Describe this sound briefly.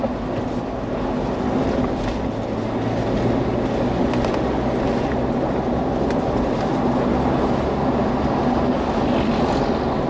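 Steady drone of road and engine noise inside the closed cabin of a moving Mahindra Thar.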